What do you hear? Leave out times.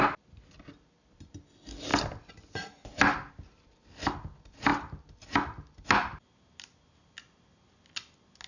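Chef's knife chopping vegetables (onion, carrot, shiitake mushroom) on a wooden cutting board. The strokes come in quick runs of sharp knocks against the board, with pauses between the runs.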